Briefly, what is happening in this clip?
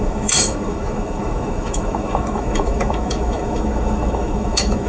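Small clicks and ticks of metal and plastic parts being handled and fitted with a screwdriver while a cassette deck mechanism is reassembled.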